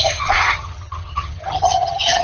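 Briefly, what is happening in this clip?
Tomato and mackerel tuna sauce bubbling and popping as it simmers in a wok, in irregular bursts with short pauses between.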